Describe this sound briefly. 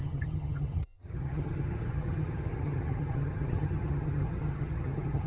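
Steady low rumble of a car's engine and tyres on the road, heard from inside the cabin while driving.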